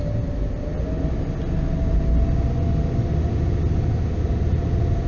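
Trawler yacht's inboard diesel engine running steadily underway, heard on board as a low rumble with a faint steady whine above it.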